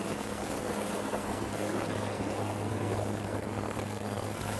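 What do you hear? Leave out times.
Military propeller aircraft's engines droning steadily, heard from inside the cabin.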